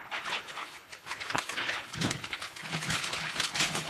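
Large sheets of paper being crumpled and crushed by hand, a dense crackling rustle, with a dull thump about two seconds in.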